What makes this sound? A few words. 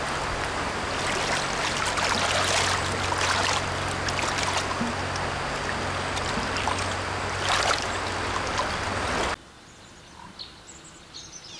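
stream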